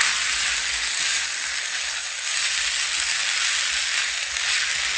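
Pasta and vegetables sizzling steadily in a frying pan, stirred with a spatula.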